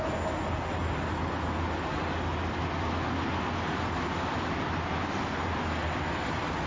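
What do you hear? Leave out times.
Hitachi Zaxis 500LC excavator's diesel engine and hydraulics running under load through a dig, swing and dump into a dump truck, a loud steady din whose engine note shifts as the load changes.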